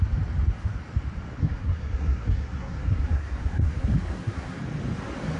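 Low rumbling background noise with irregular soft thumps.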